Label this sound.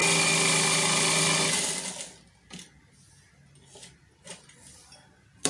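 sewing machine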